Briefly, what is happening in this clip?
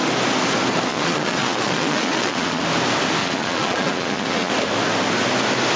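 Surf and wind buffeting the microphone, with the low drone of twin Yamaha 250 hp outboard motors on an Intrepid center-console boat running through rough water.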